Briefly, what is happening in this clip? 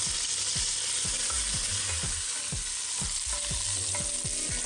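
Chorizo, shallots and button mushrooms frying in a pot with freshly added butter, sizzling steadily while a wooden spoon stirs them.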